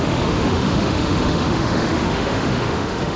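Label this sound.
ocean surf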